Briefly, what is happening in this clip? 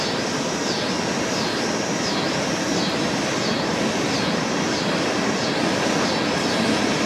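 Union Pacific train passing, a steady, unbroken noise.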